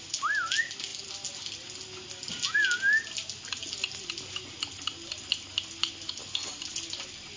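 Rain falling steadily, with many small drops ticking and dripping on a wire cage. Two short wavy rising whistles sound over it, about half a second in and about two and a half seconds in.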